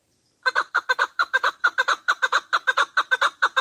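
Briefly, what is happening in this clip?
Male chukar partridge giving its rally call.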